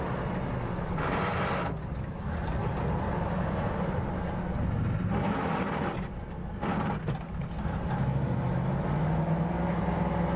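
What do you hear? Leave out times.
GAZ-66 truck engine running under load while it tows a UAZ out of swamp mud on a tow strap.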